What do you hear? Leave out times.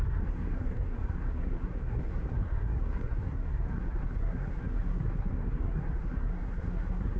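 Small motor-driven log splitter running with a steady low rumble as logs are pushed through its wedge.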